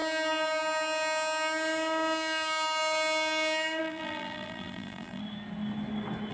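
Indian Railways locomotive horn sounding one long, steady blast that cuts off about four seconds in. After it the rumble of the approaching train grows, with a steady low hum from the locomotive.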